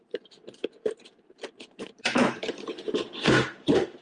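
Accessory packaging being opened and handled by hand: light clicks and taps, then louder crinkling rustles from about two seconds in.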